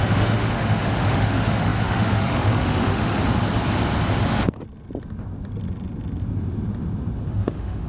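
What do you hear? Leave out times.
Union Pacific double-stack container train rolling past close by: a steady, loud rumble of wheels on rail from the loaded well cars.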